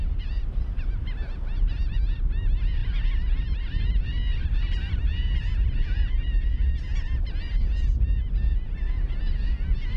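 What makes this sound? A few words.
gull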